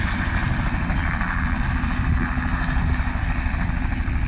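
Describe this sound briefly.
Bell 206L-3 LongRanger III helicopter's two-blade main rotor and single turbine engine running as it hovers low and flies off. The steady blade chop sits under a high, steady turbine whine.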